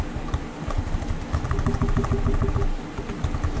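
Computer keyboard keys clicking, a few scattered keystrokes and then a quick run of them from about one and a half seconds in to near three seconds, over a steady low hum.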